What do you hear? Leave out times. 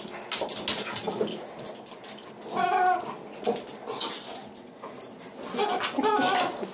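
Dog chewing and worrying a toy chicken: a steady patter of small clicks and rustles.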